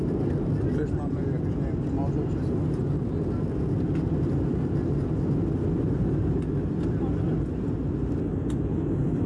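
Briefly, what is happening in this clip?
Steady low-pitched roar of an airliner cabin in flight during the descent for landing: jet engine and airflow noise at an even level throughout.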